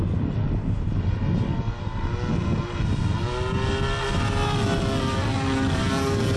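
Engine and propeller of a Yak 54 radio-controlled model aerobatic plane in flight. A steady engine note with many overtones comes through clearly from about halfway, over a low, noisy rumble.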